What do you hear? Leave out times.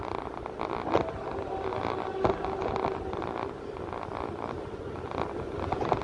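Ride noise inside a moving vehicle: a steady rumble with sharp knocks and rattles.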